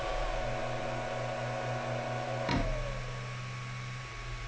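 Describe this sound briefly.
Voxelab Aquila 3D printer running a print: a steady whir of its cooling fans, carrying a few steady hum tones whose mix shifts a few times.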